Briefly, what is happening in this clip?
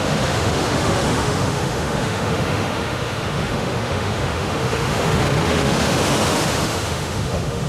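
Ocean surf.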